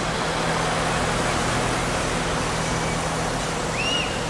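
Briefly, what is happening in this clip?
Road traffic on a busy city street: a steady wash of passing cars.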